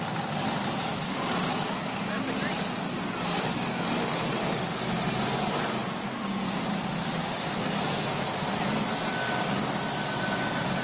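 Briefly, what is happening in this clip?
Monster truck engine running and revving in an arena, under steady crowd noise.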